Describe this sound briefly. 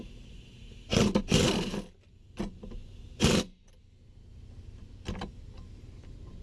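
Impact wrench driving the bolts on a GM power steering pump in short bursts.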